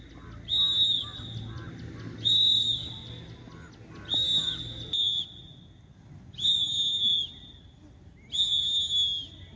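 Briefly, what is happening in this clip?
A whistle blown in about twenty short, high blasts to pace the group's exercise repetitions.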